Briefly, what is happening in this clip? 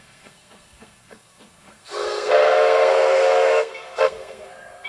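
Monson Railroad No. 3, a two-foot-gauge steam locomotive, working along with its train, its exhaust beats steady and faint.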